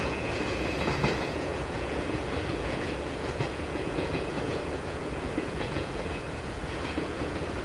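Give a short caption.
A train of rail-carrying wagons loaded with long rails rolls past and away, wheels clattering over the track.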